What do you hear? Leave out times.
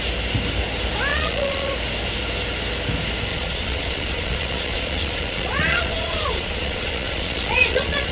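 Outdoor evening ambience with a steady high-pitched hum, a few short rising-and-falling calls from distant voices, and several sharp knocks on the microphone.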